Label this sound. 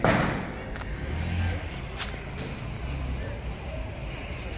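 street ambience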